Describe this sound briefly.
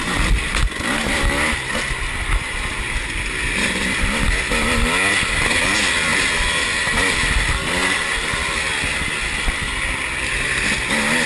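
300 cc two-stroke enduro dirt bike engine being ridden, revving up and falling off over and over as the throttle is opened and closed, heard close up from on the bike.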